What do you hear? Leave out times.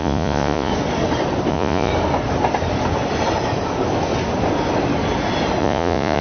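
Double-stack container well cars rolling past: a steady, loud rumble and clatter of steel wheels on the rails, with many sharp clicks scattered through it.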